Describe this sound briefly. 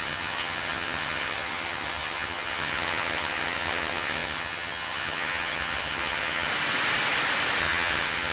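Heavy downpour of rain on a street and rooftops, a steady hiss that swells louder a few times as gusty wind drives it.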